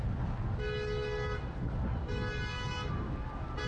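Car horn honking in evenly spaced blasts, each a little under a second long, about one every second and a half: three blasts, the last cut short. Underneath runs a steady low rumble of traffic or wind.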